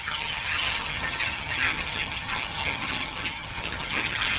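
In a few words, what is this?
hiss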